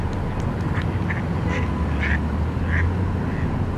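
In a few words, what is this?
goose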